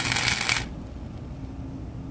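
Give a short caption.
Wire-feed welder arc crackling on steel angle iron.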